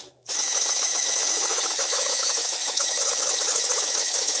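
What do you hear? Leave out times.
Cordless drill running a step bit into a metal spark plug non-fouler held in locking pliers, widening its bore to take an oxygen sensor.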